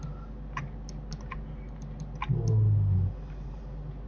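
Scattered clicks of a computer mouse and keyboard, a dozen or so at uneven intervals, mostly in the first half and one near the end. A brief low hum a little past the middle is the loudest sound.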